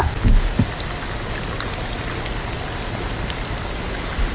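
Steady, quiet outdoor background hiss with a few soft low knocks in the first second and faint scattered ticks.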